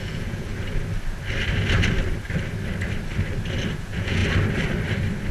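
Wind rushing over a GoPro's microphone and the rumble of bicycle tyres over a muddy grass towpath, with short hissy swishes coming and going several times.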